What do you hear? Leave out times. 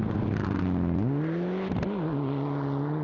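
Mitsubishi Lancer Evolution rally car's turbocharged four-cylinder engine under load on a dirt stage.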